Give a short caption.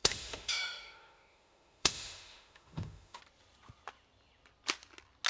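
Daniel Defense DDM4 ISR, an integrally suppressed .300 Blackout AR-15, fired semi-auto.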